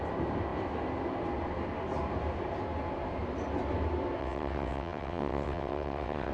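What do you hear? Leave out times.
Nockebybanan light-rail tram running along the track, heard from on board.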